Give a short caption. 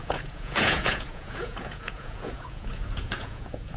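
Dry firewood sticks knocking and scraping as they are handled, in a few short irregular clatters.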